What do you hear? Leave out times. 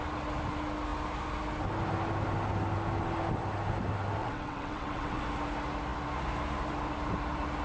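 Mercedes-Benz GenH2 fuel-cell electric truck driving at speed on a motorway.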